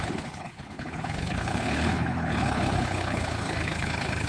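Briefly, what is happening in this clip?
Mahindra 275 tractor's three-cylinder diesel engine running under load as the bogged tractor tries to pull out of deep mud.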